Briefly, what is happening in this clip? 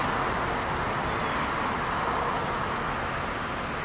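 Road traffic noise: a steady wash of tyre and engine noise from passing vehicles that slowly fades.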